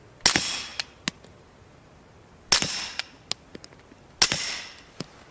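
Three suppressed pistol shots from a Walther PDP SD Pro firing Fiocchi subsonic ammunition, unevenly spaced about two seconds apart, each followed by a short tail and lighter clicks of the action cycling. After the last shot the slide locks back prematurely with subsonic rounds.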